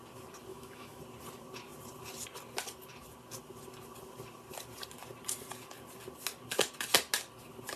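Tarot cards being shuffled by hand: faint soft clicks and slides of card on card, with a cluster of louder clicks about six and a half seconds in.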